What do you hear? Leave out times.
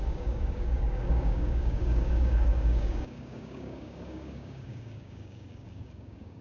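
Motor scooter riding along, its engine running under a heavy low rumble.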